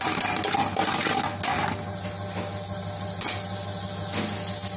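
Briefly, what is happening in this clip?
Chicken pieces and onions sizzling in a wok over a steady low hum, with a metal spatula scraping and clattering against the pan in two spells of stirring.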